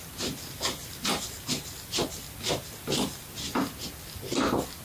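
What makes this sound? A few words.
doorknob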